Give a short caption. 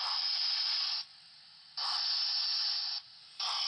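Sound decoder of a Dapol Gresley A4 model steam locomotive playing slow, hissing steam exhaust beats through its small speaker as the engine starts away.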